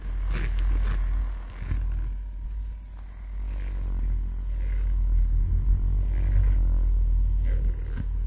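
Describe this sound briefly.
A silicone facial cleansing brush rubbed over a fluffy microphone cover.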